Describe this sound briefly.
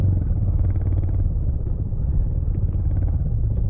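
Royal Enfield Classic 350 Reborn's single-cylinder engine running on the move under load.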